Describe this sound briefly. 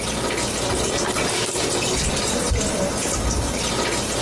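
Water running from a faucet into a sink, a steady rush with a few light clicks and knocks.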